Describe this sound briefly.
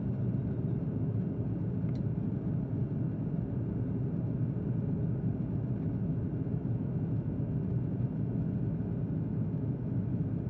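Steady, loud drone of an Airbus A330-200's engines and airflow heard inside the passenger cabin, a deep rumbling noise with no change in level.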